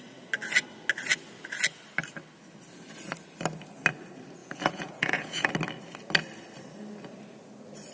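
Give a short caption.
Small plywood pieces handled on a wooden workbench: a run of sharp wooden clacks as they are set down and knocked together, with scraping as they slide across the bench.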